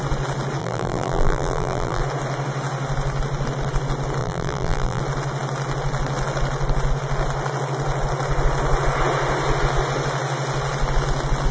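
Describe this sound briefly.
Subliminal audio track: a steady wash of noise over a constant low hum, swelling and dipping irregularly in loudness.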